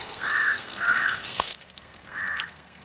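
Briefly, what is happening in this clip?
Crows cawing repeatedly, harsh calls in short runs of two to six.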